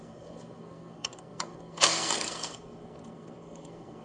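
Cordless impact driver running in one short burst of under a second, taking out a footboard mounting bolt, after two light metal clicks.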